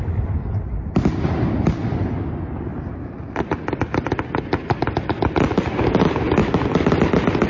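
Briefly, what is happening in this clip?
Aerial fireworks display: a few separate shell bursts.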